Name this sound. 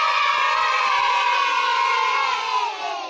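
children cheering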